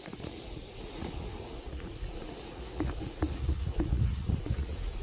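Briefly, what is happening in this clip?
Steady hiss of a camp stove burner running under a can of boiling seawater, with a few faint ticks.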